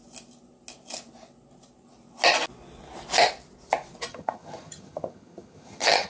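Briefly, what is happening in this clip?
Kitchen knife cutting vegetables on a plastic cutting board.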